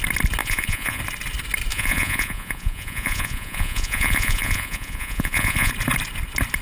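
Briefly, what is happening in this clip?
Mountain bike with a suspension fork rattling and clattering over a rough dirt trail at speed.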